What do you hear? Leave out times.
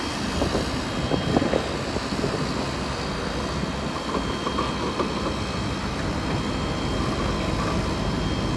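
Diesel engines of earthmoving machinery running steadily.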